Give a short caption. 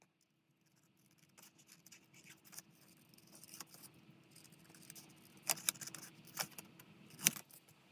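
Small scissors fussy-cutting around a stamped image in cardstock: faint snips and scrapes of the blades and paper.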